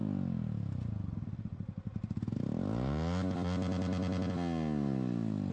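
Vehicle engine revved loud: its pitch falls away at the start, climbs again about two seconds in, holds high for about a second, then drops back toward idle near the end.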